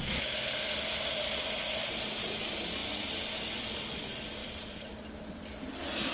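Roasted coffee beans pouring into a ceramic bowl, a dense rattling hiss of many small clicks. It eases off about four seconds in, and a short, louder rattle comes near the end.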